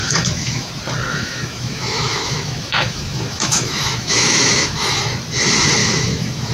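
A man drinking from a plastic juice bottle, heard faintly: a few soft clicks of swallowing, then two breaths of about a second each through the nose.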